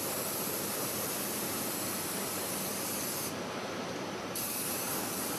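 Aerosol spray-paint can spraying in long hisses: one long spray breaks off just under three and a half seconds in, a shorter spray follows about a second later, and a brief burst comes near the end. A steady background rush runs underneath.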